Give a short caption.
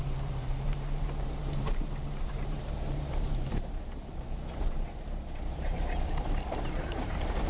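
A moving motor vehicle's engine and road noise heard from on board.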